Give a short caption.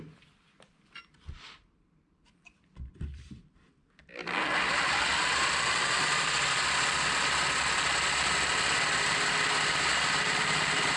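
DeWalt corded jigsaw cutting through half-inch pre-finished birch plywood, finishing a notch begun on the table saw.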